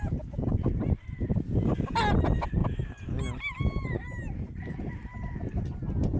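Gamefowl roosters crowing and clucking around the yard, with a run of short arched calls about three seconds in. Underneath are low thumps and rustling, with a sharp louder noise about two seconds in.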